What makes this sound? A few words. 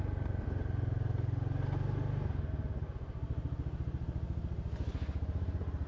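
motor scooter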